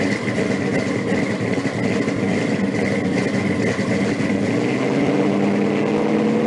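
A car engine running steadily at a fast idle, with a thin steady whine above the engine note.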